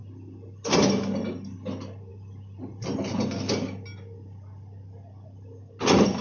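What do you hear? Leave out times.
Hitachi hydraulic excavator's engine running steadily.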